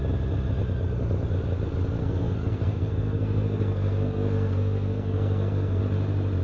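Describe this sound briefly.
Kawasaki Ninja 1000's inline-four engine running steadily at low speed through a toll lane, with wind noise on the bike-mounted microphone.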